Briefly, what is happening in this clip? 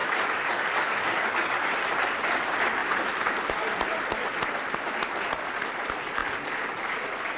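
A large audience applauding steadily.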